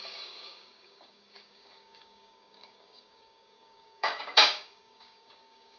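Metal tube pudding mould set down on a hard surface: two short clattering knocks about four seconds in, a fraction of a second apart.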